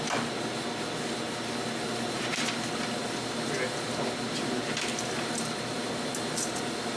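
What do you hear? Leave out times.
Scattered light metallic clicks and knocks from handling the bolts and bracket of a wall-mounted laser.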